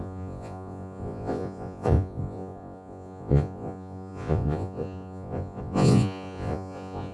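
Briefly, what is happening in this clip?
Hand tools and small screws clinking and tapping against each other and the door trim as a screwdriver is worked: scattered single clicks and knocks.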